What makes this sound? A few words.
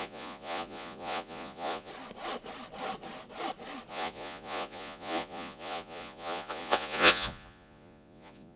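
hand saw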